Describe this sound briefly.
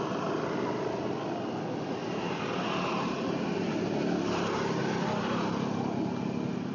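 A motor vehicle passing.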